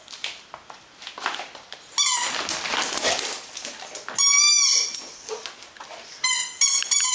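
Squeaky rubber toy ball squeaked repeatedly as a dog bites it: scuffling about one and a half seconds in, a wavering squeak near the middle, then a few short squeaks and one long, steady squeak near the end.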